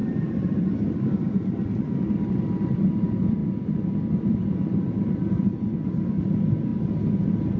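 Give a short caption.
Boeing 737 turbofan engines spooling up to takeoff thrust, heard from inside the cabin over the wing.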